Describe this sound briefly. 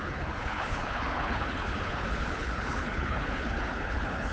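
Steady road traffic: cars driving along a wide multi-lane avenue, a continuous hiss of tyres on wet asphalt over a low rumble of engines.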